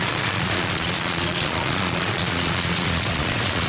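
Steady rain falling, with a few scattered sharp drop ticks.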